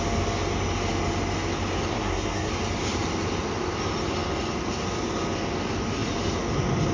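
Diesel locomotive's engine running with a steady drone and a faint steady hum as it hauls a string of flat wagons along the track.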